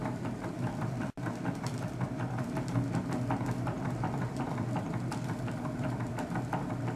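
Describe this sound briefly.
Homemade Stirling (hot-air) engine running steadily, its linkage and flywheel giving a fast, even patter of small mechanical clicks over a constant hum.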